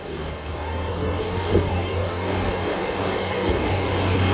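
A train running through the station, its engine a steady low drone that grows louder, with a faint high whine rising in pitch and then holding. A single sharp knock comes about two seconds in.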